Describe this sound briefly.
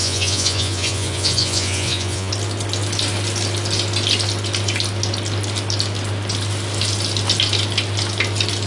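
Breaded chicken-and-potato kebabs sizzling and crackling in hot oil in a frying pan. The sizzle starts just after they go in and keeps up a steady crackle of small pops over a steady low hum.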